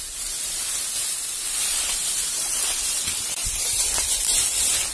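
Steady hiss with faint rustling of dry grass as a dog pushes its head through it and noses along the ground.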